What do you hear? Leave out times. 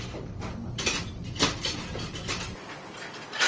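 A few light clinks and scrapes of a metal spoon against a stew pot and dishes, over steady restaurant background noise.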